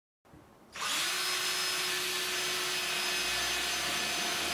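Cordless drill running at a steady speed as it is pressed into a wooden false keel strip on a boat hull, starting about half a second in.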